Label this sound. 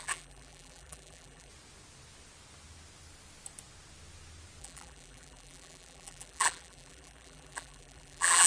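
computer mouse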